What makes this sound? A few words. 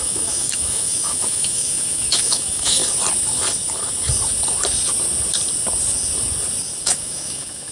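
insects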